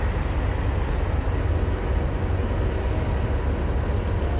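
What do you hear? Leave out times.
Custom diesel semi trucks driving slowly past one after another, their engines giving a steady deep rumble.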